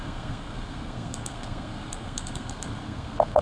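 Computer keyboard typing: after a few faint clicks, four quick, loud keystrokes come near the end, typing out the start of a word.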